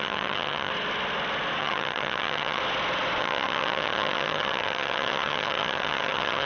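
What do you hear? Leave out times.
Automatic pocket tissue making machine running at speed.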